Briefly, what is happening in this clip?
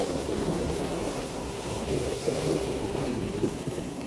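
Seawater surging and splashing over the rocks of a seawall in a steady wash of surf, with wind buffeting the microphone.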